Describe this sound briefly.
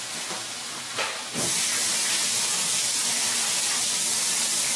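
Kitchen sink faucet running.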